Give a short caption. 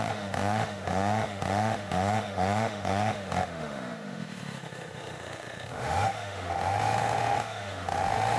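Two-stroke gasoline chainsaw with a long bar, idling and revved up and down in repeated bursts of throttle.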